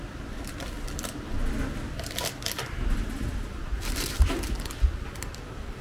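Scattered light crinkling and clicking of small items being handled, with two dull low knocks about four and a half seconds in.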